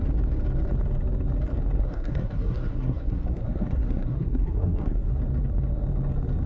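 Loud, steady, deep rumble of an Atlas V rocket in powered ascent, its first-stage RD-180 engine and solid rocket boosters burning together.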